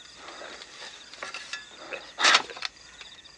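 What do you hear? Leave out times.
Crickets chirping steadily, with scattered scrapes and thuds of a shovel working loose soil.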